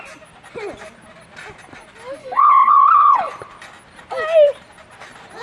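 High-pitched squeals and calls from young children: a few short cries, then one longer, loudest squeal about two and a half seconds in, and a shorter one near the end.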